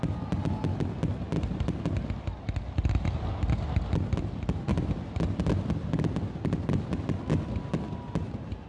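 Aerial firework shells launching and bursting in rapid succession: a dense barrage of booms and crackles that eases off near the end.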